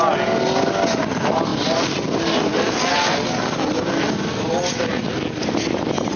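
Two drift cars' engines revving hard in a tandem run, the pitch climbing and dropping over and over.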